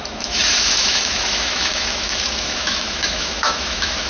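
Chopped onion hitting hot oil in a wok and sizzling, the hiss building about half a second in and holding steady as it is stirred with a metal ladle. One sharp clink of the ladle against the wok near the end.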